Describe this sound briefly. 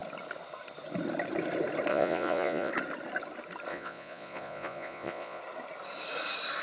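Scuba diver breathing through a regulator underwater. Hissing breaths in alternate with gurgling rushes of exhaled bubbles.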